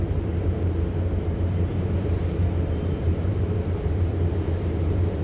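Steady low drone of a cruise ship's engines and machinery, with no distinct events.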